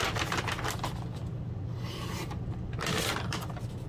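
Handling noise of a sheet of paper: crackly rustling and light clicks in a cluster near the start and again about three seconds in, quieter in between.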